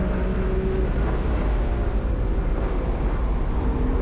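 BMW F83 M4's S55 twin-turbo straight-six heard from inside the cabin at high track speed. The engine runs steadily under a loud, even rush of wind and road noise with a deep rumble.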